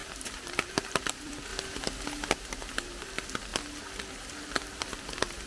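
Rain pattering: many irregular sharp drip taps over a steady hiss. A short low note recurs every second or so.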